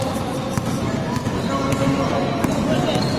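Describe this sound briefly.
Basketball game in an echoing sports hall: the ball bouncing on the court under players and spectators calling and shouting.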